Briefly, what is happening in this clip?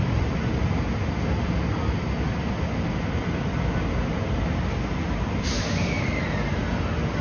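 Taipei Metro electric trains standing at an elevated platform, with a steady low rumble of running equipment throughout.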